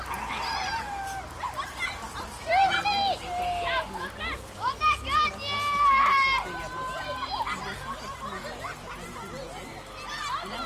Champs à Nabord - la cour
Cornimont, France, February 2013